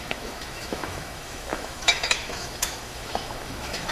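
Scattered light clicks and knocks in a quiet hall, with a few sharper ones about two seconds in.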